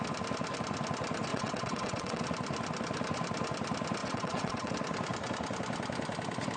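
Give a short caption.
1957 Mead Mighty Mouse mini dozer's Wisconsin air-cooled engine running steadily at one speed, its exhaust a fast, even train of pops.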